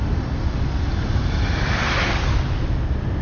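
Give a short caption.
Steady road and wind rumble from a vehicle travelling along a highway. Three other vehicles swell up and pass by.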